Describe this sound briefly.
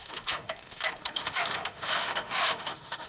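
Key turning in a padlock and the lock being worked off a steel gate chain: an irregular run of metallic clicks, scrapes and chain rattles.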